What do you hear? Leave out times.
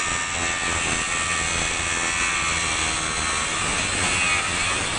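Handheld electric angle grinder cutting through steel T-bars, a steady high metallic grinding whine.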